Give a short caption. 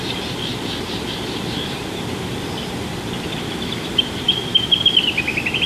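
A bird calling in rapid trills.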